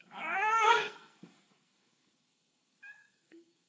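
A toddler's high-pitched squeal: one call that rises and falls in pitch over about a second. A short, faint high tone follows about three seconds in.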